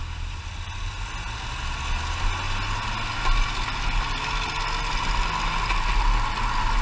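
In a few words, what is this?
motorcycle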